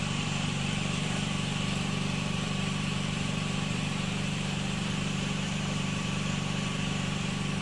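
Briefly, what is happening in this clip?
A steady, low mechanical drone like a small engine running.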